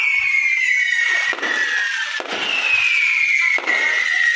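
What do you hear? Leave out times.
Fireworks going off.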